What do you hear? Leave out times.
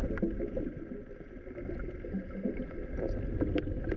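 Muffled underwater sound from a submerged camera: a steady low rumble of moving water with scattered small clicks and knocks.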